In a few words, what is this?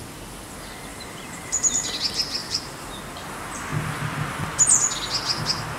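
songbird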